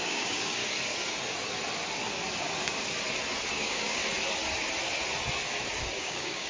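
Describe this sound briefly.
Steady rushing hiss of running water.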